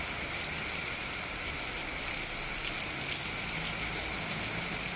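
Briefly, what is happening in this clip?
Steady rain falling during a thunderstorm: an even hiss of rain with a few drip ticks.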